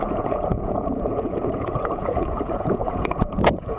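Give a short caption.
Muffled underwater noise picked up by a camera held under water: a steady churning rumble of water and bubbles.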